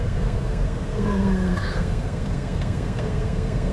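Steady low rumble of a car's engine and tyres heard from inside the moving car, with a brief pitched, call-like sound a little over a second in.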